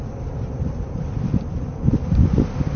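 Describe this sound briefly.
Gusty wind rumbling hard on the microphone, with honey bees from a swarm buzzing around as they are shaken and gathered into a nuc box.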